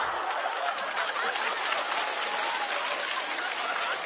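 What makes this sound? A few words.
applause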